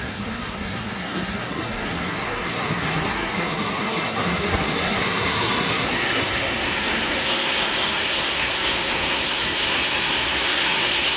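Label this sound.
waterfall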